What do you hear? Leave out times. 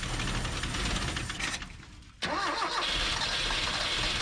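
The four-cylinder carbureted engine of a 1979 Dodge D50 pickup, long stored, being cranked over to start in three long goes.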